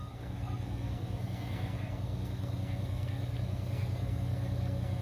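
A nearby engine running at a steady idle: a low, even hum that grows slightly louder, with a short click near the end.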